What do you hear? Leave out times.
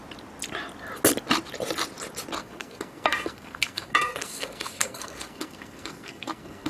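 Close-miked eating sounds: utensils clicking and scraping against a platter and bowl of thick curry, with chewing between.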